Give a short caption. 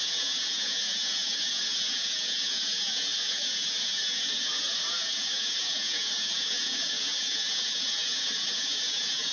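Cicada chorus: a steady, shrill high-pitched drone that holds at an even level throughout.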